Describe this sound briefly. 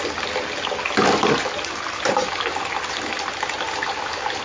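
Hand dishwashing: a thin stream of tap water runs steadily into a plastic basin while soapy ceramic plates and plastic bowls are scrubbed. Now and then comes a sharp clink or knock as dishes are set down against each other.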